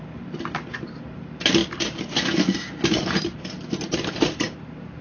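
Small metal hand tool and metal parts clicking and clinking together as they are handled, in a quick irregular run of sharp clicks from about one and a half seconds in until near the end.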